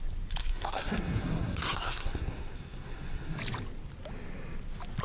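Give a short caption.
Water sloshing and splashing in irregular bursts as a wire-mesh fishing keepnet is moved about and lifted in shallow pond water, with a few light clicks and rustles of the wire.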